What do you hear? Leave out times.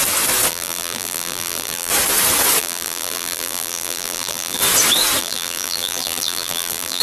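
Steady rain hiss with birds chirping.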